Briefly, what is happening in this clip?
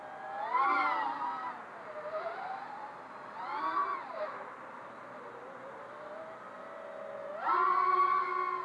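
Eachine Wizard X220 racing quadcopter's brushless motors whining in flight, the pitch rising and falling with the throttle. There are several louder punches.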